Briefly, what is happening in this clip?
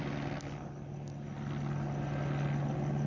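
Police helicopter flying overhead.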